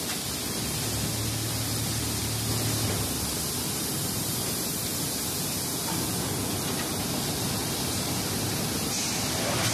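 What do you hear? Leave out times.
Machinery of an automatic dog-food bag-filling line running: a loud, steady hissing noise.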